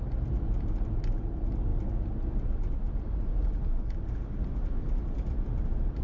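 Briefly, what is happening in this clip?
Steady low rumble of a car's engine and tyres on the road, heard from inside the moving car through a dashcam's microphone.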